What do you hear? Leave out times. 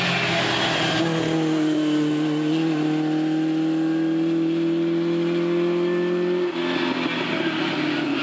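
Škoda 120S rally car's rear-mounted four-cylinder engine driven hard on a tarmac stage. Its note climbs through the revs and drops back on gear changes and lifts for bends.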